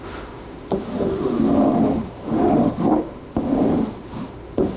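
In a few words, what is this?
marker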